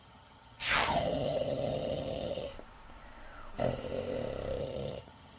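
Snoring: two long snores, the first about half a second in and lasting about two seconds, the second shorter, each opening with a falling sweep.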